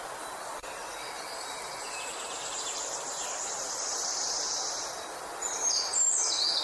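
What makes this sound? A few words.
bird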